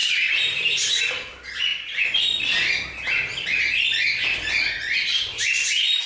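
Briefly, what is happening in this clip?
Small pet parrots chirping.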